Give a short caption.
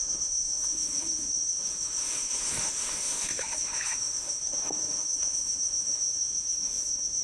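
Insects trilling in a steady, high-pitched chorus.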